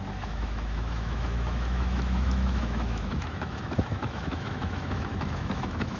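Low engine and road hum of a car rolling slowly alongside a runner, fading about three seconds in. Through it come the footfalls of a runner weighed down by a heavily loaded pack, landing on the pavement.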